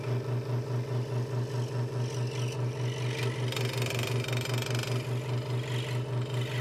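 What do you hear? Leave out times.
Hegner Multicut 2S scroll saw running steadily while cutting letters in thin wood: a steady low hum with a rapid, even pulse from the blade stroking up and down.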